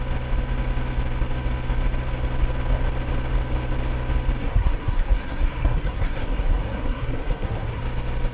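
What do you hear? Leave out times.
A vehicle engine running steadily at cruising speed over a heavy low rumble.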